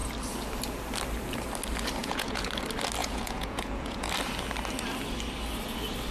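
Crinkling of a foil chip pouch being handled and picked open, many irregular sharp crackles.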